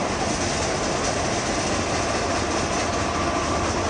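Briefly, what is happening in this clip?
Freight train of boxcars rolling past: a steady rumble of steel wheels on rail.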